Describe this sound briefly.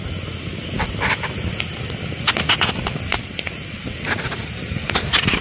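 Wood campfire crackling, with sharp irregular pops over a steady rush of burning.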